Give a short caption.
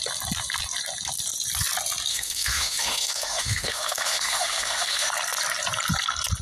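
Sucuk and eggs frying in a steel pan over a campfire: a steady sizzle peppered with small crackling pops.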